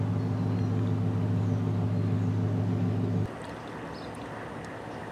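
Small 5-watt DC water pump humming steadily, cutting off abruptly about three and a half seconds in.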